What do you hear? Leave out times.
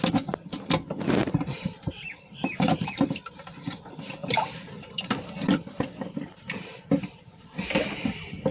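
Irregular clicks, knocks and rustling of hands working on a plastic water tank while an overflow float switch is tightened into a hole in its wall, with water splashing inside the tank.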